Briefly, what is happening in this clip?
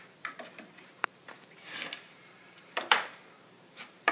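A cat batting at a red feathered toy through slats.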